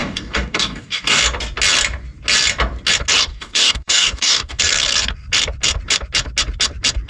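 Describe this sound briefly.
Ratcheting wrench clicking in quick runs as it tightens an oil cooler line fitting on a new radiator.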